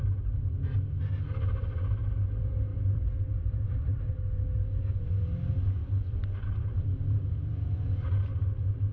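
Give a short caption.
Nissan 200SX engine and road noise heard from inside the cabin on a circuit lap: a heavy, steady low rumble under an engine note that rises and falls repeatedly as the car accelerates and eases off for corners. A few short sharp clicks cut through.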